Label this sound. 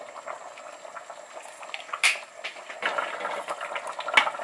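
simmering stew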